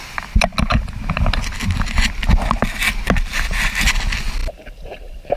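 Water splashing and knocking against a waterproof action camera's housing as it is carried low through shallow surf: a run of sharp knocks and sloshing. Near the end the sound turns suddenly dull and quiet as the camera goes under water.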